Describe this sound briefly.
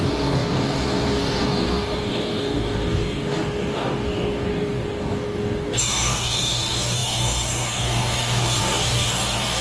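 Power saw running and cutting, a steady motor hum under the cutting noise.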